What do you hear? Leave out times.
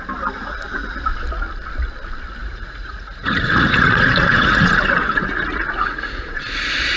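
Scuba diver breathing through an open-circuit regulator underwater.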